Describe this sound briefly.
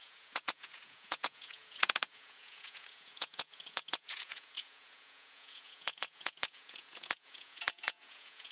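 Pneumatic nail gun firing into a timber wall frame.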